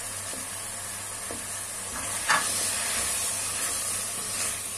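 Chicken pieces and freshly added chopped tomatoes sizzling in hot oil in a steel kadhai, stirred with a wooden spoon that scrapes and knocks against the pan a few times. The sizzle grows a little louder about halfway through.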